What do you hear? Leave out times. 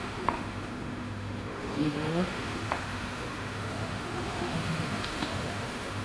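Steady sizzling hiss from a hot iron tawa, with a few light clinks of a metal spoon against an aluminium pot of batter.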